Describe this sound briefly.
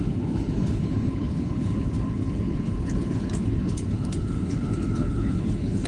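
Airliner cabin noise in flight: a steady low rush of engine and airflow, with a few faint clicks.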